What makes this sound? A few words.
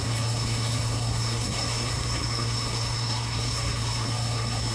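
hum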